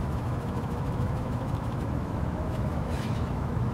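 A crabgrass clump pulled up by hand out of shovel-loosened soil, with a brief rustle of roots and soil tearing free about three seconds in, over a steady low outdoor rumble.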